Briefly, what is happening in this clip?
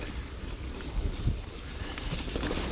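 Wind buffeting the microphone while a mountain bike rolls over a rough, rocky dirt track, with tyre noise and scattered rattles and knocks from the bike.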